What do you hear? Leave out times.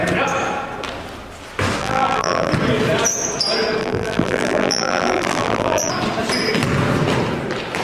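Live game sound in a basketball gym: a ball bouncing on the court, sneakers squeaking, and players' voices echoing in the hall.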